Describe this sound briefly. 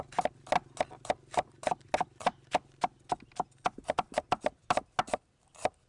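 Steel cleaver chopping vegetables on a wooden chopping block: sharp knocks of the blade hitting the wood.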